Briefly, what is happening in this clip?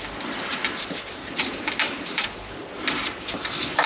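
Scattered small clicks, taps and rustles of gloved hands refitting an old oil level sensor into the engine's oil pan and handling its plug connector.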